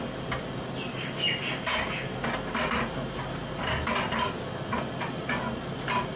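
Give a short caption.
Spatula knocking and scraping against a small stainless steel saucepan while stirring melting chocolate sauce on the stove.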